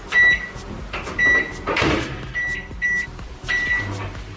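Combination microwave oven being set: its control panel beeps about five times as buttons are pressed, with one sharp clunk about two seconds in as the loudest sound. Near the end a steady low hum starts as the oven begins running.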